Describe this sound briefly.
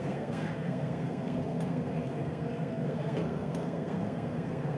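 Steady low rumbling kitchen noise, as from a large burner or extractor running, with a few light clicks now and then.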